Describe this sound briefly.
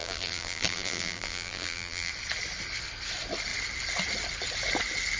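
Tsurinoya FS 2000 spinning reel being cranked.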